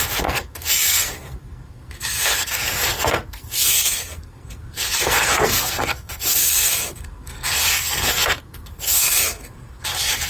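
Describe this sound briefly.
Paint-coated paper pages of a hand-bound art journal being turned and smoothed flat by hand.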